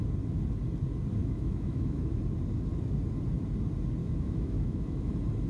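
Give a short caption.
Steady low rumble inside the cabin of a Boeing 737-800 on approach, heard from a window seat over the wing: its CFM56-7B engines and rushing air, with a faint steady high whine.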